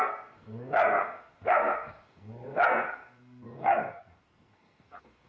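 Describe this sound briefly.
Galgo and sloughi sighthounds barking over and over while play-fighting, in clusters of short sharp barks with a few longer, lower calls between them.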